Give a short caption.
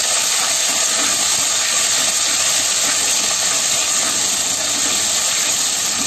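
Chopped tomato, onion and curry leaves sizzling in hot oil in a clay pot while being stirred with a wooden spatula.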